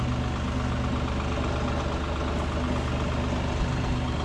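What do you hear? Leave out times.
Carlton SP6016TRX stump grinder's engine running steadily.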